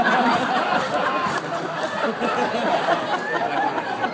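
Audience laughing and chattering, many voices at once.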